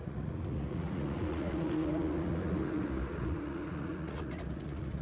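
Motor vehicle engine running, a steady hum with a held tone that swells to its loudest about two seconds in and then eases off.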